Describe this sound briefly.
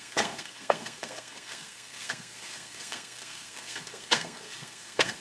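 Kale, mushrooms and onions sautéing in butter in a nonstick skillet: a steady sizzle.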